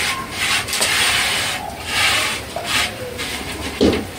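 Soft rubbing and patting of floured bread dough being stretched and shaped by hand, with one sharp thump about four seconds in.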